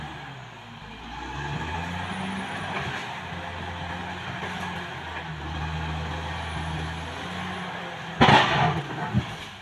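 Caterpillar D6R XL bulldozer's diesel engine running under load, its low note rising and falling as it pushes through forest brush. About two-thirds of the way through, a sudden loud crash, the loudest sound, is followed by a few smaller knocks.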